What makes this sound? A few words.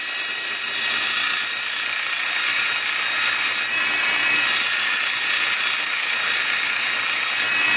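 power drill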